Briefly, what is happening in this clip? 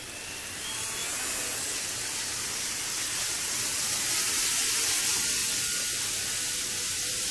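Kato N-scale 500 series Shinkansen model train running on its track.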